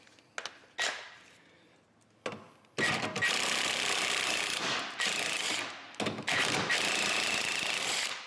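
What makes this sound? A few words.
impact tool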